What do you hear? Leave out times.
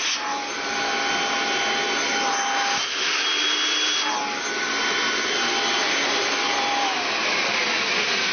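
Kirby Legend vacuum cleaner running with its hose nozzle pressed against a speaker's pushed-in centre dome, sucking the dome back out into shape. The steady whine drops out briefly a few times as the nozzle moves on the dome.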